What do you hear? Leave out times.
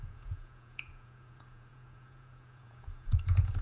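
Typing on a computer keyboard.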